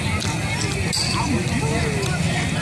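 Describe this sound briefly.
Indistinct chatter of players and spectators at a baseball field over a steady low hum, broken by a few sharp clicks.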